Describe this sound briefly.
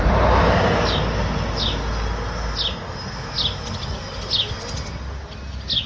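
Barn swallows calling.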